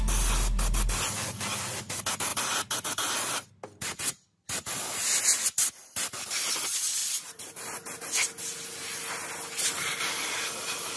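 Hands rubbing and handling a plastic horn speaker: scraping and rubbing noise with many small clicks, dropping out briefly twice about three to four seconds in, with a faint steady hum over the last few seconds.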